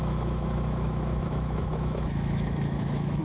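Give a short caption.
Motorcycle engine running steadily, heard from the rider's seat on a gravel road.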